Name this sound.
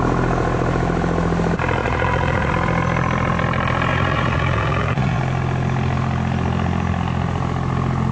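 barge engine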